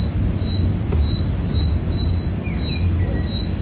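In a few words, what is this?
animal chirping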